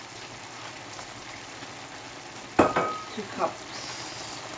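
Pan of linguine and little neck clams in a butter and white-wine sauce sizzling steadily on the heat. A utensil knocks and scrapes in the pan as the pasta is stirred, loudest about three seconds in.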